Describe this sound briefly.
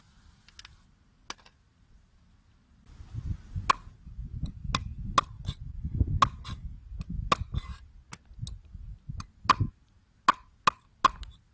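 A knife chopping raw chicken feet on a round wooden cutting board, the blade striking through into the wood.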